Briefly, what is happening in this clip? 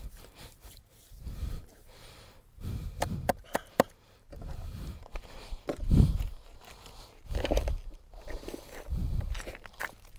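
Oiled hands working on bare skin during a body massage.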